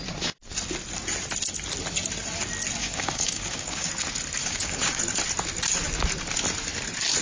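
Rural outdoor ambience: scattered light ticks and taps, with a few brief animal calls.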